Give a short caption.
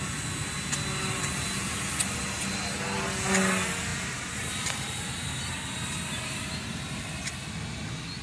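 Thin, distant whine of a small electric RC plane's 2208 1000kv brushless motor and propeller, gliding up and down in pitch as it flies and throttles.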